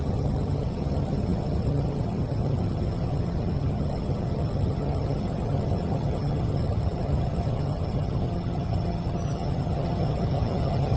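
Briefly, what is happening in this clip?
Diesel-hauled passenger train arriving on the next track and rolling past close by: a steady low rumble that grows louder as the locomotive draws alongside and the coaches pass.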